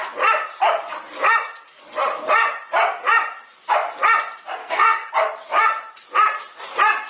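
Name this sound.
dog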